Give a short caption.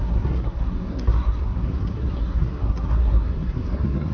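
Wind and road noise while riding a bicycle.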